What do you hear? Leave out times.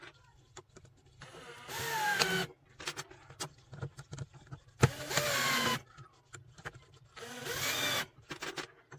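Cordless drill-driver running in about ten short bursts, its motor pitch climbing in each, as it drives wood screws.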